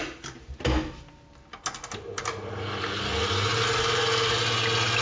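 Stand mixer being set up and started: a few metal clunks and clicks, the loudest about a second in, then the motor starts about two and a half seconds in and builds up to a steady whirring run with the balloon whisk beating egg yolks and hot syrup at third speed.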